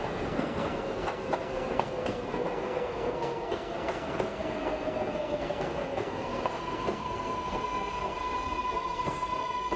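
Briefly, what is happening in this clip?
New York City subway trains running through elevated stations: a continuous rumble and clickety-clack of wheels over rail joints.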